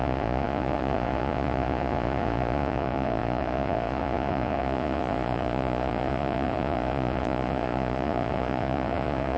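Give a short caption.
Steady hum of a WAG-7 electric locomotive standing with its on-board machinery running.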